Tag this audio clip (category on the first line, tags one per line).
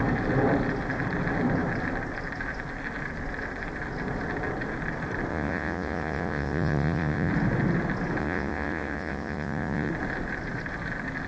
Soundscapes > Nature
data-to-sound
Dendrophone
field-recording
modified-soundscape
nature
phenological-recording
sound-installation
soundscape
weather-data